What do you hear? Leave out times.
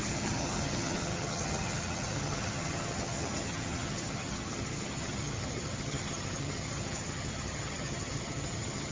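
Heavy diesel truck engines labouring up a steep climb under loads of sugarcane, a low steady engine note that grows louder.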